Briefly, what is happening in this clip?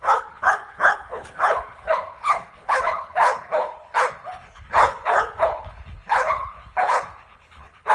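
Dogs barking during rough play.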